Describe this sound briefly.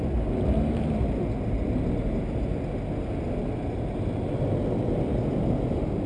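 Steady low rumble of wind buffeting the camera microphone while cycling, mixed with road noise.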